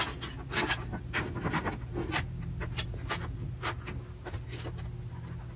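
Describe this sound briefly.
Irregular knocks, clicks and clatter of 2x4 pieces, bar clamps and a metal square being handled and set down on a steel-topped workbench.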